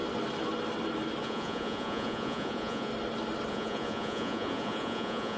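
Colchester Master 2500 metal lathe running steadily with a high-speed-steel parting blade cutting into the spinning metal bar under coolant, a constant machine hum with steady tones.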